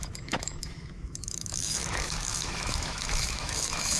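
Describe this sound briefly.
Spinning reel being cranked to retrieve line, its gears whirring and clicking in spells with short pauses between.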